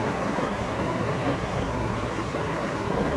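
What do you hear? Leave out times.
D445 diesel locomotive hauling a regional train, heard from afar as a steady low rumble mixed with wind on the microphone.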